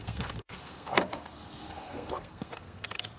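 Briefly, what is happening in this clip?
Handling sounds at a car's open rear hatch: irregular clicks and knocks as gear in the trunk is reached for and moved.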